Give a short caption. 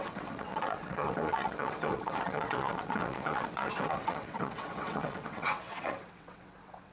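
Phillips screwdriver backing screws out of a microwave's sheet-metal magnetron mount, with the magnetron being handled: irregular clicks, scrapes and small metallic rattles in clusters, with a few sharper single clicks.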